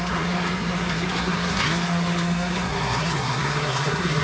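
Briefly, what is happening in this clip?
Tractor engine running steadily.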